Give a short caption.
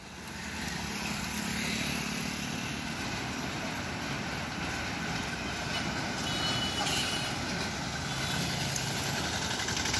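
Mixed road traffic running through an underpass: motorcycles, trucks and auto-rickshaws passing with a steady engine rumble.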